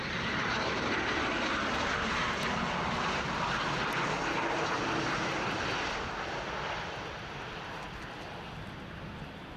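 Gulfstream G650ER business jet's Rolls-Royce BR725 turbofan engines: a steady jet rush, loudest about half a second in and slowly fading over the last few seconds.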